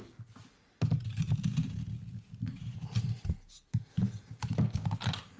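Handling noise from an espresso portafilter and dosing funnel being worked on a wooden countertop right beside the microphone: a deep rumbling knock that starts suddenly about a second in and lasts a couple of seconds, then a few separate thumps.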